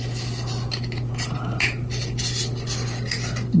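Plastic model-kit parts handled and rubbed together as a small plastic fin is pushed into its holes in the rocket's thrust structure, with one sharp click about two seconds in and a fainter click shortly before the end, over a steady low hum.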